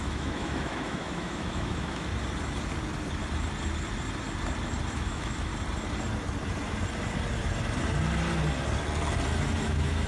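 Nissan forklift's engine running steadily as the forklift manoeuvres, growing louder about seven seconds in.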